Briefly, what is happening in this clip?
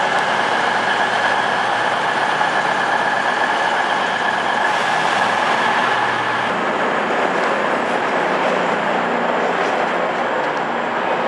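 Diesel multiple-unit trains on the move.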